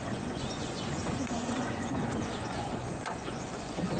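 Outdoor background noise with two short, sharp clicks about two seconds apart, the second the louder.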